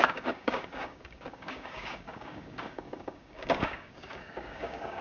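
Green plastic case of a K2 Energy LiFePO4 battery being pried open at its heat-softened glued seam. The lid tears away with a series of sharp cracks and snaps, strongest just after the start and again about four seconds in.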